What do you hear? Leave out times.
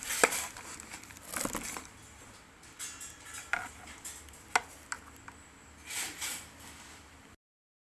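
Hard plastic trimmer parts and a battery pack being handled over a cardboard box: scattered clicks, knocks and crinkling of packaging.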